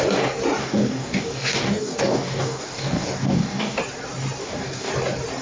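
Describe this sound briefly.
Dishes and utensils clinking and knocking during hand dish-washing.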